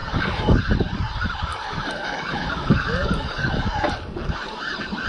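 Wind buffeting the microphone in uneven low gusts over a steady wash of choppy sea.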